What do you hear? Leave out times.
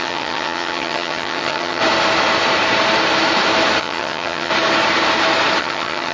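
Jet airliner engines running steadily: an even rush of air with a few held whining tones over it.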